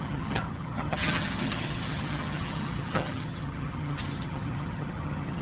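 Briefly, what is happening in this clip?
Diesel-powered tracked excavator working a pile of crushed rock, its engine running steadily under sharp clacks and crunches of rock in the bucket.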